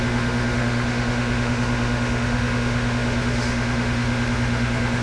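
Room tone: a steady low hum with no change throughout.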